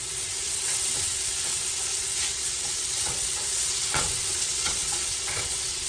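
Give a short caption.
Sliced onions, bell peppers and mushrooms sizzle steadily as they sauté in freshly added butter in a nonstick skillet.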